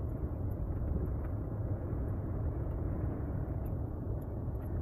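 Steady engine and road noise of a car driving, heard from inside the cabin.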